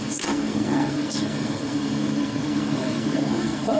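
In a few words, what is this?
scissors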